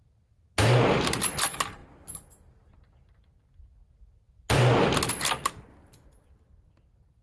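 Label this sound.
rifle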